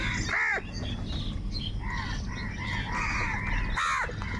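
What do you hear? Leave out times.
A flock of house crows cawing, many short harsh calls overlapping with hardly a pause.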